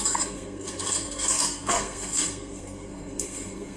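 A metal spoon clinking and scraping against metal kitchen containers: a run of quick knocks and scrapes through the first two and a half seconds, the sharpest clink about two seconds in, then one more light knock a little later.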